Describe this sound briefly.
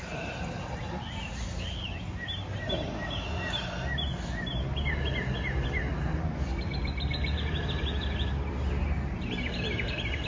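Songbirds singing in repeated series of quick chirps, over a steady low rumble.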